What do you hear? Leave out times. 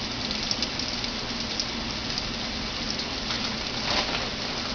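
Flour-coated swai fish fillets frying in hot oil in a cast iron skillet: a steady sizzle with small scattered crackles and pops.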